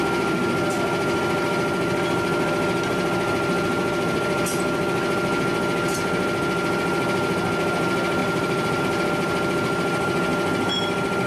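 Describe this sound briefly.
Steady drone of forge machinery running, with a constant high whine.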